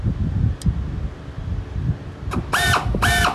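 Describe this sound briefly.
Pneumatic air drill triggered in two short bursts.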